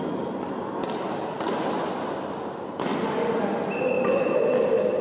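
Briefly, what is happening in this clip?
Badminton rally: rackets striking the shuttlecock again and again, with players' footwork on the wooden court floor, echoing in a large hall.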